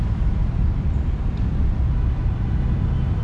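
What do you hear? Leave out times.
Busy city-avenue traffic: cars and buses running past in steady engine and tyre noise.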